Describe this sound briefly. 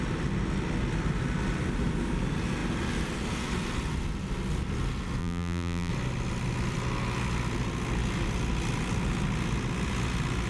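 Komatsu PC75UU mini excavator's diesel engine running steadily as it digs and swings dirt with its bucket.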